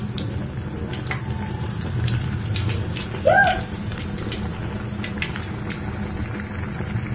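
Hot oil sizzling and crackling steadily around battered bread pakoras deep-frying in a steel kadai, with many small pops. A short pitched sound comes about three and a half seconds in.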